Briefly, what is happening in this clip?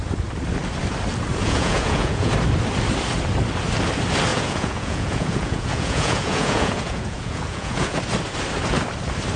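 Wind buffeting the microphone and water rushing along the hull of a Sedna 24 trailer-sailer yacht sailing under spinnaker.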